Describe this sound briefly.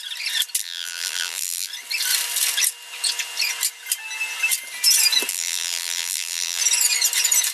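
Sock-covered covering iron rubbed and pressed over plastic covering film on a model airplane wing, with squeaky rubbing and crackling of plastic film.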